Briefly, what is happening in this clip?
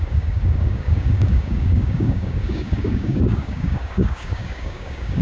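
Wind buffeting the microphone: a low, gusty rumble that swells and drops irregularly.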